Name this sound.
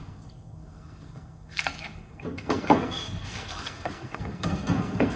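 metal tools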